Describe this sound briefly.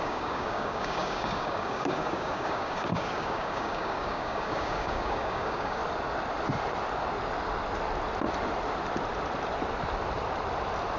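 River water running steadily past an inflatable boat, with a few sharp knocks from handling inside the boat.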